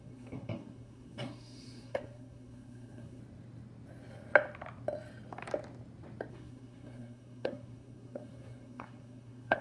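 Large metal spoon scraping and clinking against a wooden cutting board and a plastic bowl as chopped fruit is pushed into the bowl, in scattered knocks about once a second. A louder clatter of knocks near the end.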